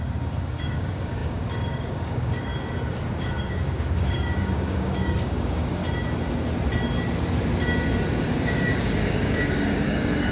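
Diesel locomotive rolling slowly past with its engine rumbling and its bell ringing steadily, about once every three-quarters of a second; a high squeal, typical of brakes as the train comes to a stop, grows in over the last few seconds.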